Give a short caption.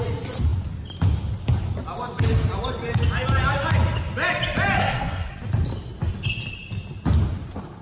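Basketball pickup game on a hardwood gym floor: the ball thudding as it is dribbled and bounced, with players' indistinct shouts and calls.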